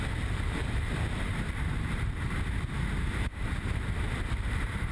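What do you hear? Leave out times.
Steady rush of wind noise on a motorcycle-mounted camera mixed with the BMW R1150 GS's flat-twin boxer engine running at a steady highway cruise.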